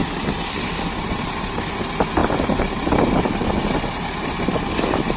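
Farm tractor diesel engines running close by, a steady rumble, with a few light knocks a little after the middle.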